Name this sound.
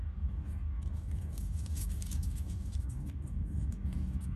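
plastic comb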